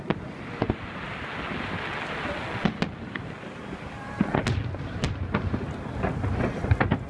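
Aerial fireworks shells bursting: about a dozen sharp bangs at irregular intervals, clustered in quick pairs and runs, over a steady low rumble.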